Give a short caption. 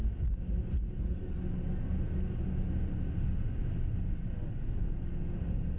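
BMW M5 E60's V10 engine, fitted with Dinan throttles and airbox, running under way, heard from inside the cabin as a steady drone over heavy road rumble.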